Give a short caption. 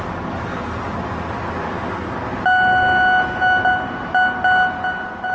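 Steady hum of road traffic in a slow-moving jam, engines running.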